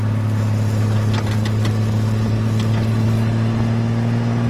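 2002 Honda Gold Wing's flat-six engine and exhaust running at a steady cruise, heard from just behind the exhaust tips, with road noise underneath and a few light clicks about one and a half seconds in.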